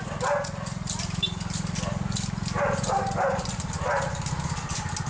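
A dog barking, a few short separate barks, most of them bunched a little past the middle, over the steady low running of a small engine.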